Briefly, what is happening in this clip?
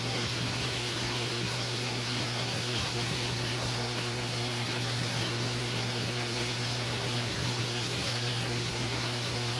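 Steady rushing noise with a constant low hum from a saltwater aquarium system: water circulating through the tank's plumbing, driven by a running pump.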